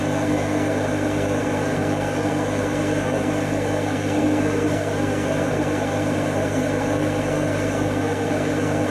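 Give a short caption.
Bosch Classixx dishwasher running mid-cycle.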